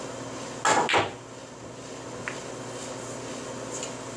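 A pool shot: the cue tip strikes the cue ball, then the cue ball hits an object ball a quarter second later with a sharp clack. A small ball click follows about a second and a half later.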